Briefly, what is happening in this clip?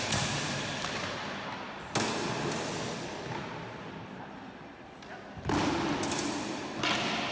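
Training swords built like the 1796 pattern heavy cavalry sword knocking together in sparring.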